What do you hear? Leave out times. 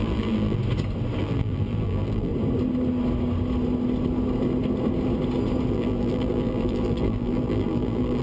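BMW E36 320's straight-six engine, heard from inside the cabin, pulling hard at racing speed.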